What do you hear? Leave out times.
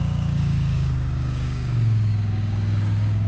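2022 Triumph Bonneville T100's 900cc parallel-twin engine pulling away and running at low road speed.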